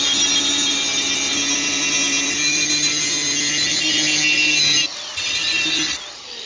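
Handheld angle grinder with a stone disc grinding the one-sided cutting edge of a blunt steel forage-wagon knife, a steady loud grinding with a whining motor. The grind breaks off about five seconds in, bites again briefly, then the grinder spins down with a falling whine near the end.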